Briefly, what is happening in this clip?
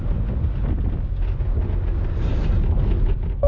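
Low, steady vehicle rumble.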